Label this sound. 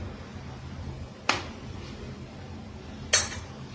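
clicks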